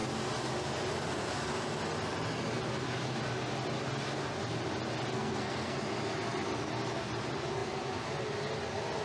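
A pack of RUSH Pro Mod dirt-track race cars running at racing speed around the oval, their engines sounding together, loud and steady.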